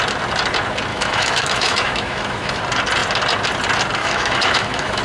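Semi-trailer landing gear being wound up by its hand crank: a steady run of quick mechanical clicks from the crank gearing as the support legs lift.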